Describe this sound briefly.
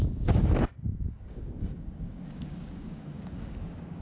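Wind buffeting the camera microphone outdoors.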